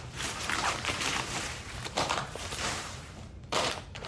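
Plastic shopping bag rustling and crinkling as the mystery bags are handled, with two sharp knocks, one about halfway through and one near the end.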